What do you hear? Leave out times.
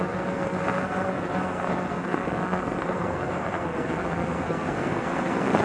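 Drone motors and propellers whining steadily at close range, the pitch wavering slightly as the craft manoeuvres.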